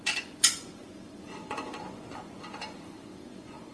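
Two sharp metallic clicks in quick succession, the second louder, as the steel platform plate is shifted against its metal bracket, followed by a few faint taps. A faint steady hum runs underneath.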